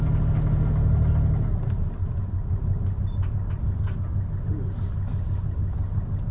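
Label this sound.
boat engine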